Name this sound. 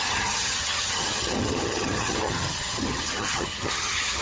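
pressure washer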